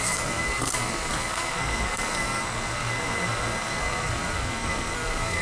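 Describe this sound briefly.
Steady hiss of recording noise with a low hum and a thin, constant high whine, broken by a few faint, brief clicks of hands handling hair and pins.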